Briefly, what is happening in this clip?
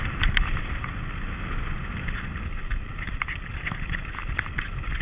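Mountain bike riding down a rutted dirt and gravel track: tyres rumbling over the ground, with frequent rattles and clicks from the bike and wind noise on the microphone.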